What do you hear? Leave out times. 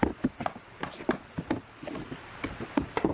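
A thin wooden strip being bent and pressed against nails on a plywood form: a dense run of irregular clicks and knocks of wood on wood and metal.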